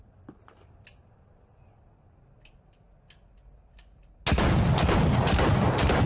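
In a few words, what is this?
gunfire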